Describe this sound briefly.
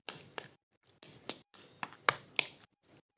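A fork pricking masala-marinated chicken livers in a bowl: irregular sharp clicks of the tines, with wet squelching of the coated liver pieces as they are turned.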